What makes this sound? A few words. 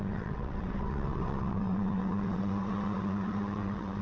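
diesel train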